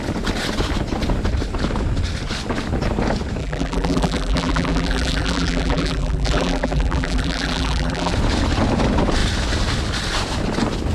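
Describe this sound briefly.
Enduro mountain bike riding fast down a dry dirt-and-leaf trail: wind buffeting the microphone over steady tyre noise on dirt and dry leaves, with rattles and knocks from the bike over bumps.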